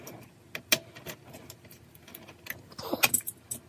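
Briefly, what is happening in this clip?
Irregular light clicks and knocks of small parts being handled while working on a reel-to-reel tape recorder.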